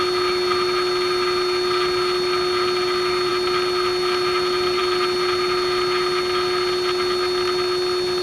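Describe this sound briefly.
Steady hum and whir of the small electric motor turning a rotating display turntable.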